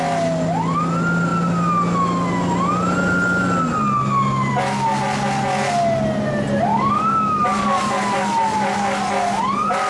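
Fire truck siren heard from inside the cab, winding up quickly and sliding slowly back down, four times. The truck's engine runs underneath, its pitch dropping about four seconds in.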